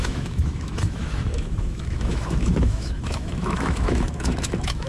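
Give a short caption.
Wind rumbling on the microphone aboard a small open boat, with scattered clicks and taps as crabs are handled and measured at a wire crab pot.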